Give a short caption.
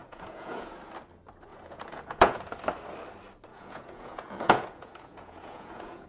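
Stiff clear plastic blister packaging being handled and flexed, crinkling softly with several sharp crackles and snaps spread through.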